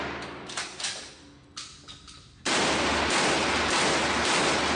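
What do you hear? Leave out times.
Blackwater Sentry 12 12-gauge shotgun firing in an indoor range.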